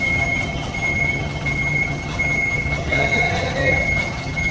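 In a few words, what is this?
reversing alarm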